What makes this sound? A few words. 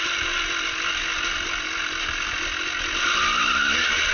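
dirt bike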